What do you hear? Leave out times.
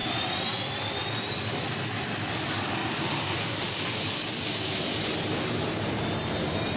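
Hydroplane's Chinook-helicopter turbine engine running loud, a high whine over a dense roar.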